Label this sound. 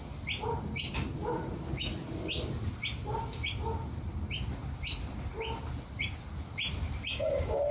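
birds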